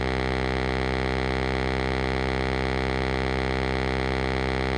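One long, steady held note from a saxophone sample looped in Ableton's Simpler sampler. The sample has been transposed down a semitone from C sharp and detuned so that it sounds as a C.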